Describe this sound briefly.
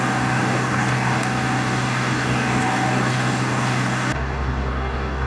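Fishing boat's diesel engine running steadily, a low hum with a constant drone.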